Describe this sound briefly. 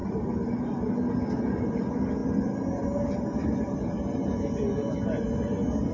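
Jet airliner engines and airframe heard from inside the cabin as the plane accelerates down the runway for take-off. The steady noise grows louder.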